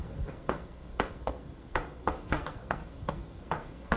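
Chalk writing on a blackboard: about a dozen sharp taps and short strokes of the chalk at an uneven pace as letters are written.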